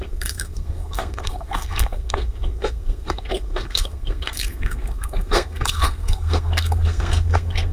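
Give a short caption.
Close-miked crunching and chewing of a crispy, sesame-coated fried snack: a dense, irregular run of sharp crackles and bites throughout.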